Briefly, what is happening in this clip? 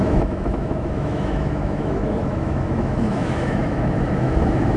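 Steady road and engine noise heard inside a car's cabin while driving at moderate speed, a low rumble with no distinct events.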